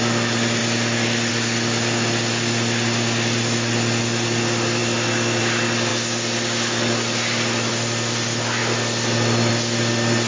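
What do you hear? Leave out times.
Mazak VTC 20 B vertical machining centre running without cutting, a steady low hum with a hiss as the spindle head moves through its travel.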